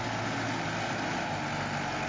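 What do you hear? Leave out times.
CLAAS Talos 240 tractor's 95 hp diesel engine running steadily as the tractor drives across a field.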